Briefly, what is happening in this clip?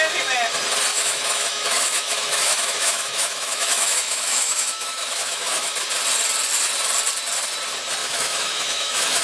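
Electric hand mixer running steadily, its beaters churning over-thickened cream in a glass bowl as it breaks into butter, with a fast continuous clatter.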